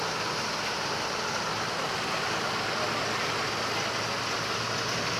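Heavy diesel truck carrying a drilling rig, its engine running steadily with a low hum as it creeps slowly forward.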